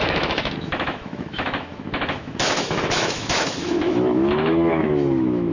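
Rapid bursts of gunfire, a quick run of volleys with short gaps between them. In the last two seconds a droning sound with several pitches rises and then falls, as the firing dies away.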